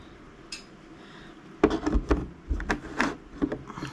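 Painting tools being handled on the work surface: about two seconds in, a quick run of some ten sharp knocks and clinks, like a brush handle tapping against a palette and paint pots, lasting about two seconds.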